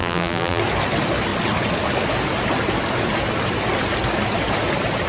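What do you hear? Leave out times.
Creek running over rocks: a steady, unbroken rush of water.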